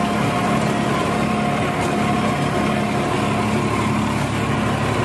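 New Holland 3510 35 hp tractor's diesel engine running steadily under load, driving a 10-foot rotavator through the soil in first low gear, with a steady whine on top. The load pulls the engine down about 100 rpm.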